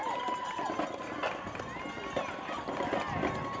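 Outdoor street-race sound: runners' footsteps on the road and spectators shouting and cheering, with a high steady tone held through much of it. It starts and stops abruptly.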